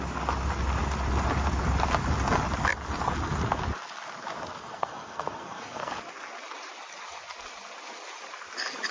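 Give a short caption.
Car rolling along a gravel dirt road: tyres crunching over the gravel, with a heavy low wind rumble on the microphone.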